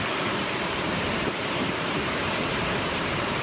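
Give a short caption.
Waterfall in flood after heavy rain: a loud, steady rush of swollen, muddy water pouring over rock ledges.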